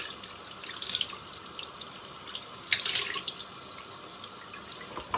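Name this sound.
water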